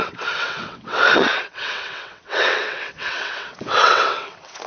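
A person breathing hard close to the microphone, with a loud breath about every second and a half and softer ones in between.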